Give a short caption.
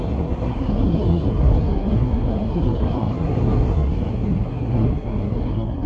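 Wind rushing over the microphone of a camera carried by a paraglider in flight.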